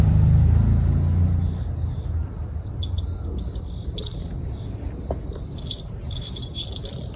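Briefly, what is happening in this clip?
Crickets chirping in a steady, evenly pulsed rhythm.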